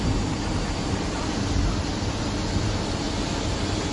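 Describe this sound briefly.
Boeing 757 flight-deck noise on the landing roll and taxi: a steady rumble and hum of engines and airflow.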